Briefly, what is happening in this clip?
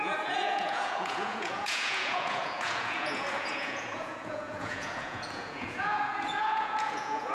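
Ball hockey play on a hard gym floor: the ball and sticks clack and smack against the floor and boards again and again, ringing out in the large hall, with voices calling out over the play.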